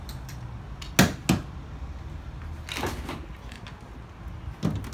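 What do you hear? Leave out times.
Rear barn doors of a Volkswagen Transporter van being unlatched and swung open: a series of sharp clicks and knocks from the handle, latches and door catches.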